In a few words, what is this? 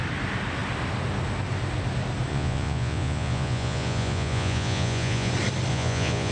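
diesel locomotive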